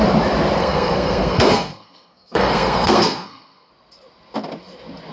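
Two pistol shots about a second and a half apart, each a sharp crack with a short echo off the hard walls of an indoor range.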